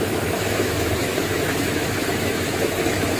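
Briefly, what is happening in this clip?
Shallow stream water running steadily.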